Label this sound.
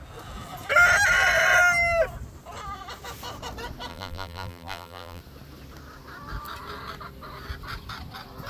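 chicken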